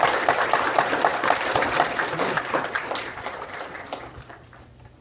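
Audience applauding, with many hands clapping at once, dying away about four seconds in.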